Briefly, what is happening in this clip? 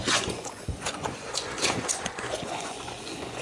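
People eating melted ice cream: scattered lip smacks, slurps and small clicks, irregular and fairly quiet.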